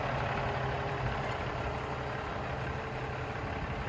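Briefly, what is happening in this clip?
Emissions-deleted Cummins ISX inline-six diesel of a Kenworth T800 idling steadily, with a couple of brief swells in loudness late on.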